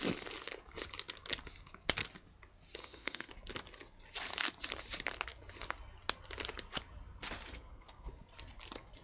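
A plastic bag crinkling and rustling in irregular spurts as things are handled in and around it, with a few sharp crackles.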